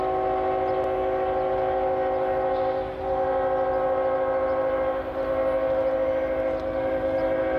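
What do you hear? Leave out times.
Approaching locomotive's multi-note air horn blowing long blasts, ending in the long, long, short, long pattern of the grade-crossing warning signal, over a steady low rumble.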